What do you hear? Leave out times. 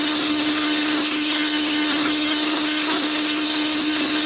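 Countertop blender motor running steadily on its high setting, blending a jar of liquid, with a steady hum.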